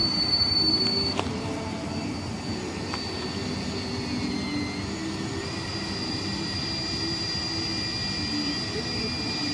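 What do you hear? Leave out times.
70 mm electric ducted fan of a radio-controlled MiG-15 model jet whining at taxi throttle, its pitch stepping down and up as the throttle is moved.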